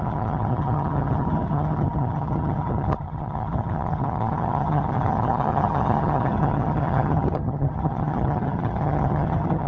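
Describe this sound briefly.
Kenworth W900L semi truck's Detroit Series 60 12.7-litre diesel engine running, with a steady high tone through it.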